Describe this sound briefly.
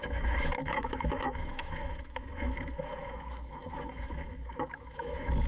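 Water slapping and sloshing against the hull of a small sailing dinghy under way, with wind buffeting the microphone. Several sharp knocks come through.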